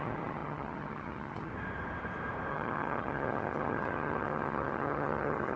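Icelandair jet airliner's engines running during its landing roll-out: a steady rushing noise, with a faint high whine from about one and a half seconds in.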